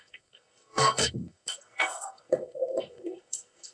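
An egg knocked against the rim of a glass mixing bowl to crack it: a few sharp clinks, the loudest about one and two seconds in, with softer shell and handling sounds between.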